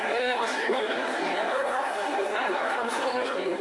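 A group of young people talking at once, many voices overlapping in lively chatter.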